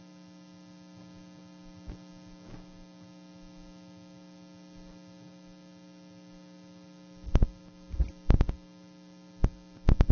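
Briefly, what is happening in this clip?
Steady electrical mains hum, a low buzz made of several fixed tones.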